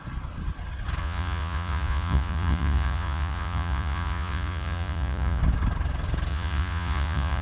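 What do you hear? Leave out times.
Tractor engine running steadily.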